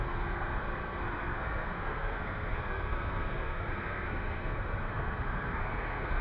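Twin-engine widebody jet airliner's engines at takeoff thrust, a steady loud jet roar with a deep rumble as the aircraft lifts off and climbs away.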